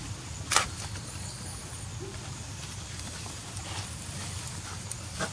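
Outdoor ambience: a steady low rumble with a few short rustling clicks, the loudest about a second in.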